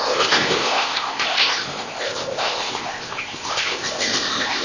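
Water splashing and churning in a shallow inflatable paddling pool as a child kicks and crawls through it, with sharper splashes about half a second and one and a half seconds in.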